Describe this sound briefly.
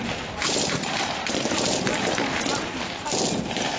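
Irregular rifle fire from several firing positions, shots coming singly and in quick bursts throughout.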